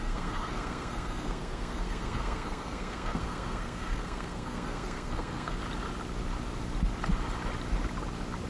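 Kayak paddling on choppy water: the paddle blades dipping and splashing, and water lapping against the plastic hull, over a low wind rumble on the microphone. A couple of short knocks about three quarters of the way through.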